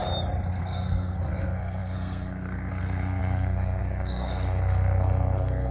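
Steady low droning hum of a distant motor, growing a little louder in the second half, with a few short high chirps over it.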